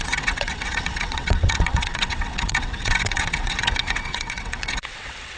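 Wind rumbling on an action camera's microphone on a moving motor scooter in rain, with many sharp clicks of raindrops striking the camera. About five seconds in, the sound cuts abruptly to a quieter, steady rain hiss.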